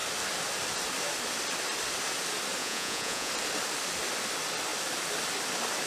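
Steady rush of running water, an even noise with no separate splashes, in the elephants' pool.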